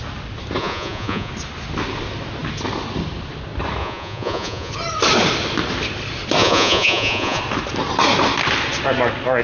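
Tennis ball struck hard by rackets in an indoor tennis hall, each hit echoing off the walls: a few loud strikes a second or so apart in the second half, after a quieter stretch.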